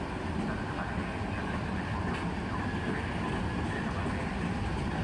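Trenitalia regional train's passenger coaches rolling past on the rails, a steady rumble of wheels and running gear with a faint high wheel squeal.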